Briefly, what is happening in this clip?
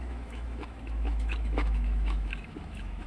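Close-miked chewing of satay meat.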